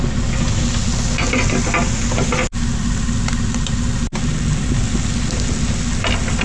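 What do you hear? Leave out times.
Small marinated fish frying in hot oil in a pan, sizzling steadily until crispy.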